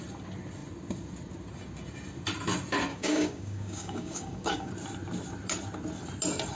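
Metal spatula scraping and knocking against a black nonstick kadai while stirring sliced okra sautéing in oil. The clacks come irregularly, starting about two seconds in.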